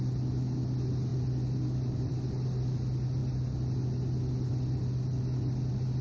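Cockpit noise of a Cessna 208 Grand Caravan EX in cruise flight: the Pratt & Whitney PT6A-140 turboprop and propeller make a steady drone with a strong low hum. It is heard through the aircraft's intercom audio feed.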